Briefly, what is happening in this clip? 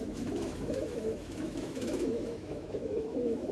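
Domestic pigeons in a loft cooing, many calls overlapping into a continuous chorus.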